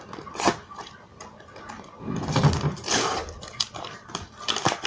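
A Panini sticker packet being torn open and its wrapper handled: faint scattered clicks and rustles, with a longer stretch of crinkling about halfway through.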